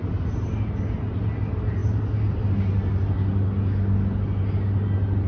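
A steady low hum over a rumbling background noise, cutting off suddenly near the end.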